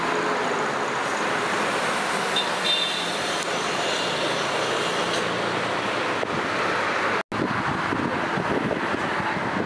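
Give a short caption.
Steady road traffic noise.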